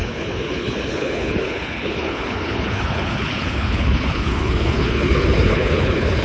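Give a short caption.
Twin-engine Airbus narrow-body airliners' jet engines rumbling steadily. First an airliner rolls out along the runway after landing.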